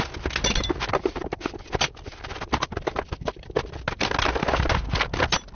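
Craft knife cutting and snapping the thin vacuum-formed plastic inside a power-tool case, giving irregular clicks, snaps and knocks as the cut pieces break free. Near the end a steady low hum takes over.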